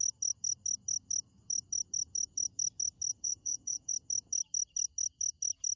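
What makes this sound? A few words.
insect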